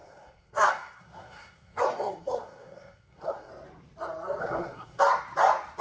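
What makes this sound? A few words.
dog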